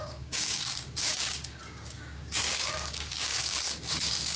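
Clear plastic film crinkling and rustling as it is pulled and peeled off the metal rods of a ring-light phone stand, in four or five loud bursts.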